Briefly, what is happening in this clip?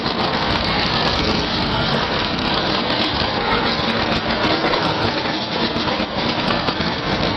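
AlpinaBahn roller coaster train running at speed on its steel track: a loud, steady rush of wind buffeting the microphone over the rumble of the wheels.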